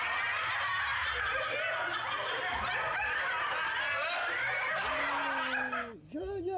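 Many voices laughing and chattering at once, loud and unbroken until about five and a half seconds in, then a few short swooping voice sounds that bend up and down in pitch.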